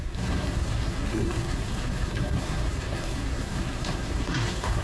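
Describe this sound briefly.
Freshly baked egg-and-cheese casserole sizzling and bubbling in its hot baking dish.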